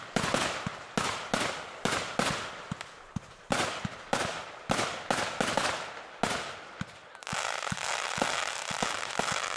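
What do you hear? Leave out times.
Zeus Fireworks 'Matrix' single-ignition firework cake firing: a rapid, uneven string of sharp shots and bursts.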